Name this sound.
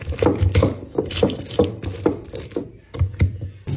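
mortar and pestle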